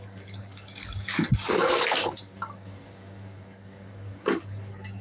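Half-fried potato strips being lifted from hot deep-frying oil with a perforated steel skimmer and tipped onto a steel plate. A loud rush of sizzling and sliding lasts about a second, starting about a second in, with a couple of knocks at its start. Light clicks of the skimmer follow later.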